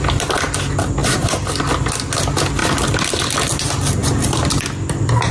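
Scissors snipping and plastic spice sachets crinkling as they are handled and cut open: a dense, irregular run of sharp clicks and crackles.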